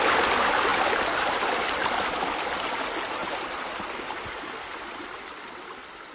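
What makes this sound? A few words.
water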